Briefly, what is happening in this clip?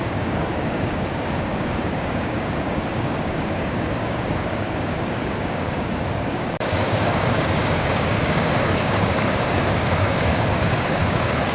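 Rushing water of a mountain stream, the speaker thinks swollen by rain.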